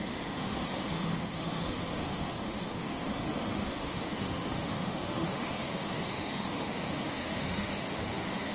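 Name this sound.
jet engine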